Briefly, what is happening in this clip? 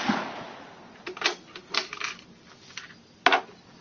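A single shot from an 1898 Krag bolt-action rifle in .30-40 Krag.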